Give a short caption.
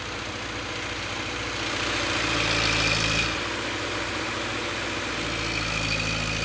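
Diesel engine of a mobile crane running steadily under load, its speed stepping up and down several times.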